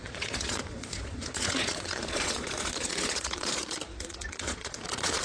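Clear plastic bags around squishy toys crinkling and rustling as hands handle and push through them on a display rack, a dense run of irregular crackles.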